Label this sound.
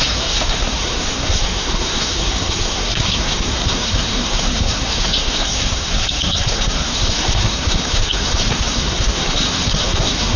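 bird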